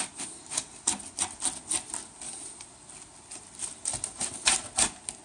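Pizza cutter wheel rolling through a baked pizza's crust on a pizza pan: a run of sharp clicks and scrapes, a quieter pause partway through, then more clicks.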